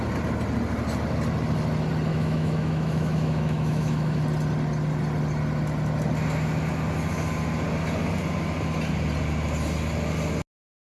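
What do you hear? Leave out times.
Komatsu D155A bulldozer's six-cylinder diesel engine running steadily with a deep hum.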